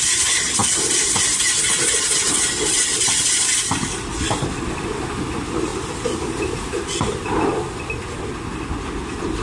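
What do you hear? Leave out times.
A harnessed bull running laps around a well, with the rig it pulls making a fast rhythmic hissing rattle.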